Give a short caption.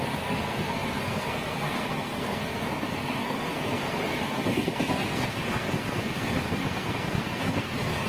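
Steady running noise of a passenger train heard from inside a moving coach: rumble and rattle, with the wheels clicking over rail joints.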